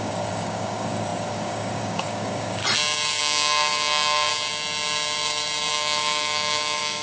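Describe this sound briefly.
AC TIG welding arc on aluminum buzzing steadily.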